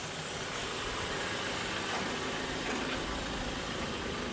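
Land Rover Defender's engine running steadily as it drives up and comes to a stop, with street noise around it.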